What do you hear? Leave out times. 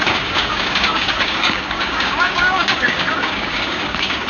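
Open-air football match sound: young players' shouts and calls on the pitch, heard at a distance over a steady outdoor noise, with a few short sharp knocks.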